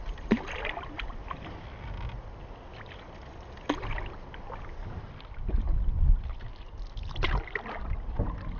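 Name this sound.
canoe paddle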